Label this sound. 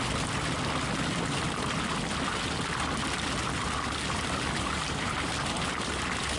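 aquarium water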